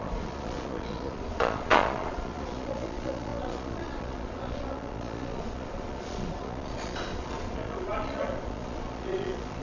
Jaroczynskiego, Poznan - changing room
ambience of a restaurant recorded in the staff changing room. staff conversations, AC hum, cutlery rattle, moving about cooking utensils in the kitchen, beep of the convection oven. the restaurant wasn't very busy at the moment (sony d50 internal mics)